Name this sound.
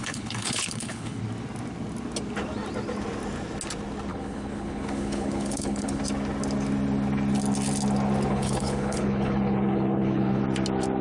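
vehicle engine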